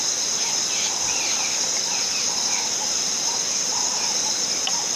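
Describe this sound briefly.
Crickets trilling steadily, a constant high-pitched chirr.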